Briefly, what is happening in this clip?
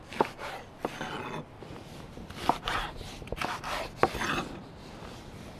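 Kitchen knife cutting bell peppers on a wooden cutting board: irregular sharp knocks of the blade hitting the board, in short runs with pauses between.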